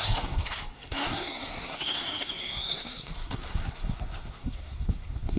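Brushless electric motor of a modified Tamiya Grasshopper RC buggy whining as it accelerates. The pitch rises and wavers with the throttle for a couple of seconds, then fades. A low rumble with irregular thumps runs underneath.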